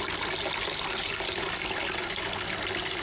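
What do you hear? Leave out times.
Tiered multi-bowl water fountain: water spilling over the lips of the stacked bowls and splashing down into the basin below, a steady trickle and splash.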